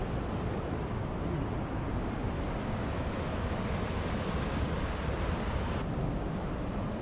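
Steady rushing of whitewater in the river rapids at Fukiware Falls, an even hiss with no break; its brightest hiss drops away about six seconds in.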